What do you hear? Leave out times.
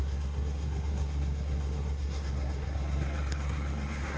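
Side-by-side utility buggy's engine running steadily as it drives across a field, a continuous low rumble.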